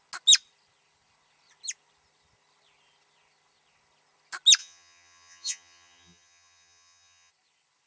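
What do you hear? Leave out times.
Marmot alarm calls.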